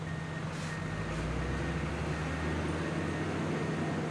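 Diesel engine of the crane holding the excavator's upper body running steadily, with a low rumble swelling between about 1.3 and 3 seconds in. A repeated high warning beep sounds over it.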